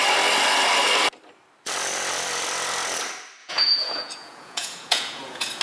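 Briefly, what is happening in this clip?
Hand-held power tools working a seized bolt.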